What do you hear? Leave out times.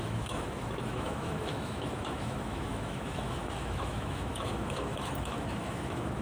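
Light clicks and taps of a clear fuel filter bowl being fitted and screwed onto its head on a tractor diesel engine.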